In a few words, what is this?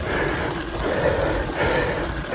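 breathing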